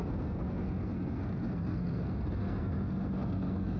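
Motorcycle engine running steadily at road speed, a constant low hum under a rush of wind and road noise on the moving bike.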